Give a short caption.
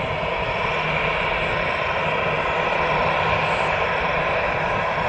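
Airbus A320-216's twin CFM56-5B turbofan engines running steadily at low power with an even whine and rush.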